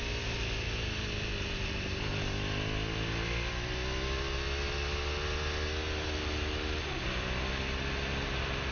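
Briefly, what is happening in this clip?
Ducati Streetfighter 1098's L-twin engine under way, its pitch climbing and dropping again and again as the bike accelerates and slows through a run of bends. A steady rush of wind runs under the engine.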